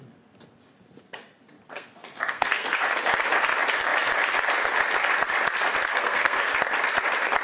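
Audience applauding: a few single claps, then full applause building from about two seconds in and holding steady.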